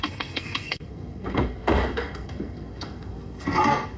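A dog's rapid rhythmic pulsed vocalising, about six pulses a second, stops about a second in. After it come a few short scuffs or knocks.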